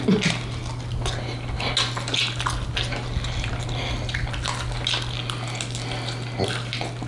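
Close-miked eating of chicken wings: scattered small clicks and smacks of mouths and fingers as the meat is stripped from the bones, over a steady low hum.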